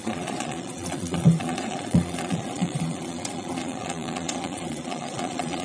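Hand-sanding a raw (non-stainless) steel butcher-knife blade with 800-grit finishing paper: a texture of faint rubbing strokes over a steady background hum, with a few soft knocks about two seconds in.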